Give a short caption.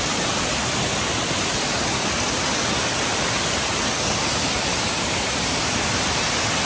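Waterfall and river rapids rushing over granite boulders.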